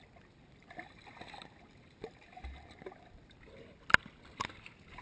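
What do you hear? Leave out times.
Muffled pool water heard through an underwater camera housing.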